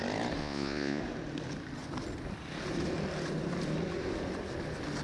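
2008 Yamaha WR450F dirt bike's single-cylinder four-stroke engine revving, its pitch rising and falling as the throttle is worked.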